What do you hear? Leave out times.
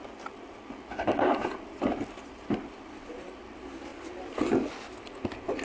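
Hands tapping, scratching and pulling at a taped cardboard carton as it is opened.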